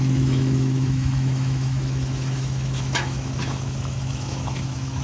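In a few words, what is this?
water pouring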